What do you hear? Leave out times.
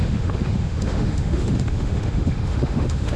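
Wind buffeting the microphone of a camera on a moving mountain bike, a steady low rumble, with the tyres rolling over a gravel and dirt track and the bike giving many short rattling clicks.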